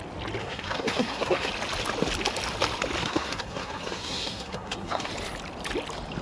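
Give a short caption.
A hooked coho salmon splashing in shallow river water as it is brought in to the gravel bank, with scattered clicks and knocks over the noise of the water.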